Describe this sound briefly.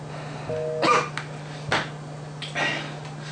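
Telephone busy tone in a phone's earpiece.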